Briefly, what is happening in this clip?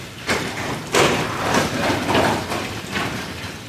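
Near-quiet church with scattered faint knocks and clicks from people moving about.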